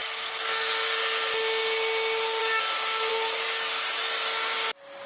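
Handheld trim router running steadily while routing into a maple blank along a guide: a steady whine over the hiss of the bit cutting. It cuts off abruptly about four and a half seconds in, followed by a different steady motor hum that rises in level.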